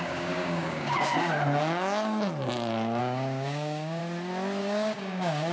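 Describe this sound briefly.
Rally car engine revving hard.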